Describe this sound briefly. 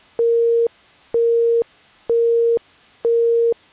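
Isochronic tone.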